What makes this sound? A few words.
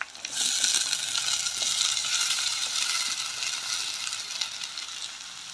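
frying food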